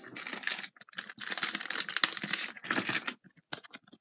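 Thin plastic card sleeve being handled, crinkling in irregular bursts for about three and a half seconds, then a few short clicks near the end.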